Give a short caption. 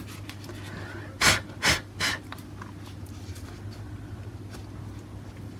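Four short, sharp puffs of breath through the nose.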